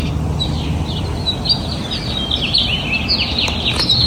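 Songbirds chirping and twittering in quick short notes, busier from about two seconds in, over a low steady outdoor rumble.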